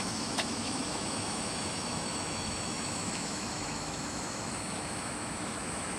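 Steady high chirring of insects, with a couple of faint ticks about half a second and half a second in.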